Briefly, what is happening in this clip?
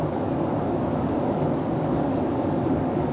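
Steady, low rushing noise of an airliner cabin in flight.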